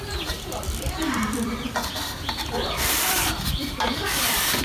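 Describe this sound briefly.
Chickens clucking in the background while a fig bonsai is pruned.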